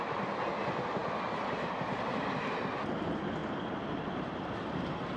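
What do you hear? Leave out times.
An express train passing at speed on Indian Railways track.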